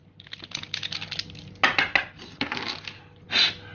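Small hard plastic parts and a hand tool being handled on a wooden tabletop, in a quick run of clicks and clatters, with a short hissy burst near the end.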